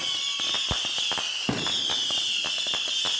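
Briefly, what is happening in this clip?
Consumer fireworks firing a long, unbroken barrage of whistling shots.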